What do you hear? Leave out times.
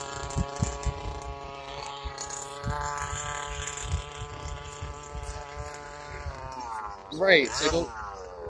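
Small two-stroke gas engine of a large-scale RC dragster. It runs steadily.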